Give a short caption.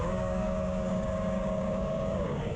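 FPV quadcopter's brushless motors and propellers whining, heard from a GoPro mounted on the quad, with wind noise underneath. The pitch follows the throttle.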